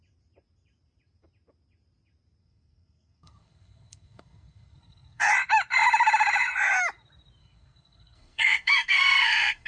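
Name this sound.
rooster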